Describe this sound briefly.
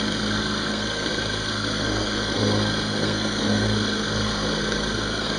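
Benchtop milling machine running at about 1500 RPM, its cutter taking a slow, light finishing pass through an aluminum blank. A steady motor hum with a constant high tone and the rough noise of the cut.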